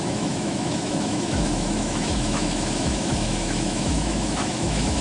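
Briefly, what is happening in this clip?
Breaded chicken strips shallow-frying in a pan of hot oil: a steady sizzle with scattered small crackles.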